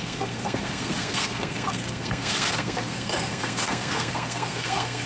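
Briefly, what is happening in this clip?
A hand wiping a wet spill off a countertop: faint, scattered swipes and small squeaks.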